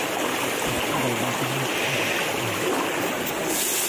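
Shallow river water running over rocks, a steady wash; near the end it turns brighter and louder as someone wades and splashes through the water.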